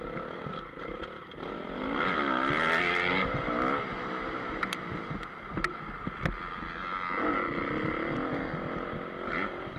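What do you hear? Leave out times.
Honda CRF250 single-cylinder four-stroke motocross bike engine, ridden hard on a dirt track.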